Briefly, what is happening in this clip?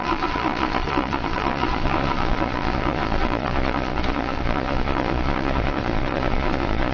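Citroën C15 diesel engine cold-started at about −18 °C after standing two days with the glow plugs heated.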